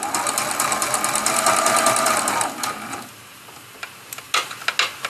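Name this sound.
sewing machine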